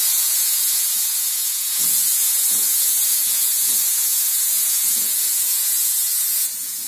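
Gourd strips sizzling loudly in hot oil in a frying pan as more are tipped in and stirred, with faint knocks of the stirring. The sizzle drops abruptly quieter about six and a half seconds in.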